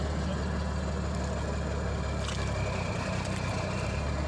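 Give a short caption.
LIAZ 706 trial truck's diesel engine working through deep mud, running steadily.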